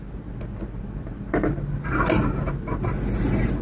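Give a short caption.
Hand-sewing a crocheted bag onto a metal purse frame: a needle and yarn worked through the frame's holes, with light metallic clinks and rustling of the crocheted fabric.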